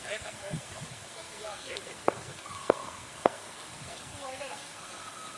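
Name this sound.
cricket field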